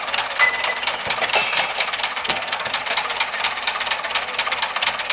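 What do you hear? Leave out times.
Tractor engine running steadily under load with a fast, knocking rattle while it hauls a houseboat ashore on a rope.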